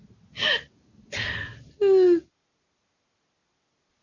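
A person's short vocal sounds: a gasp, a breathy sigh and a brief voiced sound falling in pitch, all within the first two and a half seconds, then dead silence.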